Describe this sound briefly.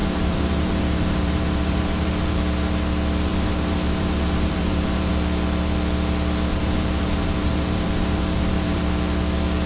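Steady electrical mains hum over a bed of hiss, with no other sound.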